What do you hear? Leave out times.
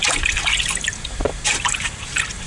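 Water splashing, dripping and trickling as yard-long beans, a tomato and eggplants are washed by hand in a water-filled aluminium basin, in irregular light splashes.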